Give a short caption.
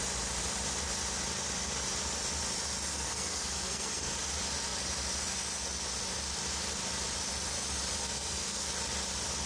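DOFF steam cleaner jetting superheated steam from its hand lance onto brickwork: a steady loud hiss over the continuous drone of the machine's engine.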